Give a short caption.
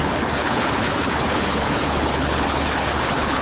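Steady rush of water tumbling over rocks in a small cascading stream.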